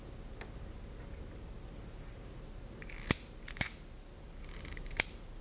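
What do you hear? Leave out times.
Sharp plastic clicks from a pump-action HC-IBC fiber optic connector cleaner, each push of the tool advancing fresh cleaning tape across the connector end face.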